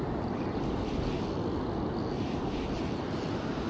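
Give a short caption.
Steady wash of breaking surf, with wind buffeting the microphone.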